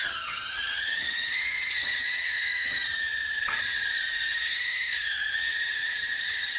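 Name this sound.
toy drone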